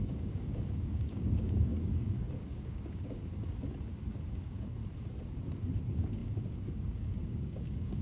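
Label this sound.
thunderstorm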